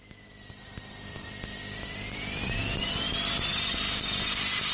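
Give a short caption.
Light aircraft engine and propeller heard in the cockpit.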